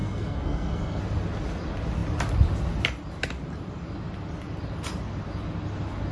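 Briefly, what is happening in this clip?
Steady low background hum and rumble.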